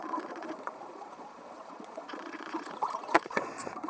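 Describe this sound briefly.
Scuba diver breathing through a regulator under water.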